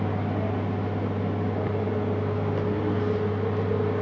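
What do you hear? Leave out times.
Steady low room hum.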